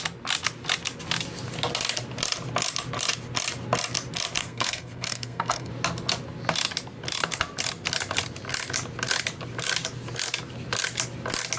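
Screwdriver fitted with a security Torx T10H bit backing screws out of a plastic battery-charger housing. It gives a long run of quick, uneven clicks, several a second.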